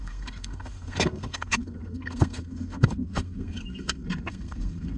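Scattered knocks and clicks of a large log being shifted by hand on the steel bed of a portable sawmill, with a few louder thumps about a second, two and a half and three seconds in.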